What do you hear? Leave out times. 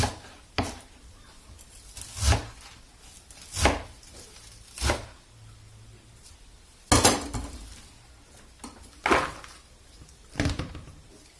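Kitchen knife cutting vegetable leaves on a chopping board.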